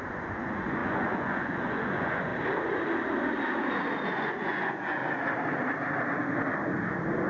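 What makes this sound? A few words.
jet engine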